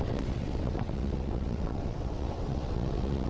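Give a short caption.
Rough storm surf breaking and washing up a sandy beach, under strong wind buffeting the microphone with a steady low rumble.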